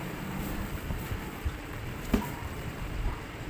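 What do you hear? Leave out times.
Eating sounds: chewing.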